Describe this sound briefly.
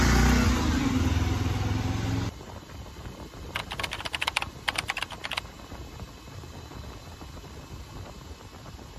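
Motorcycle engine running as two riders set off.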